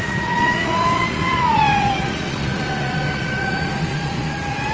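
RC model flying wing's motor and propeller whining high overhead; the pitch falls about two seconds in, holds lower, then starts climbing steeply near the end.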